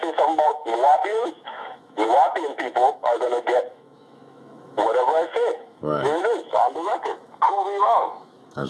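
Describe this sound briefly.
Speech: a voice talking in quick phrases with short pauses between them.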